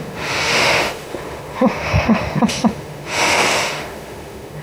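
Small dog snuffling and grunting: a series of short low grunts, with two longer breathy huffs of air, about one second and about three seconds in.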